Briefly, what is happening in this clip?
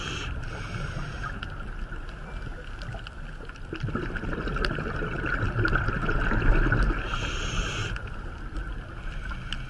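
Underwater sound recorded during a scuba dive: a steady hum.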